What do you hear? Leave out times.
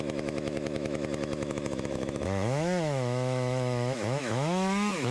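Big Stihl chainsaw with a 36-inch bar.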